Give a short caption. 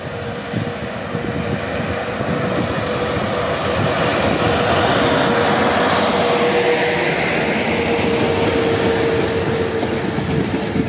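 A ZSSK class 361 electric locomotive passes close by hauling a passenger train.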